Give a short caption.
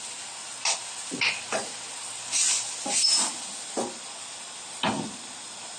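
Wooden spoon stirring in a stainless steel pan.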